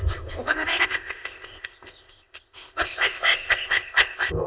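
High-pitched laughter in quick repeated bursts, heard twice: about half a second in and again about three seconds in.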